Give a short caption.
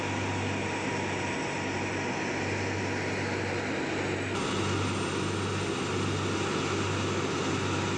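Heavy diesel engines of seismic vibrator trucks driving past in convoy: a steady, loud engine drone with a pulsing low throb.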